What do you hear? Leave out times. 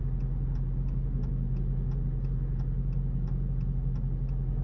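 Steady low hum of a car heard from inside.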